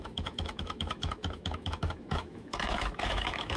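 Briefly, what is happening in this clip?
Computer keyboard being tapped and typed on in quick runs of clicking keystrokes.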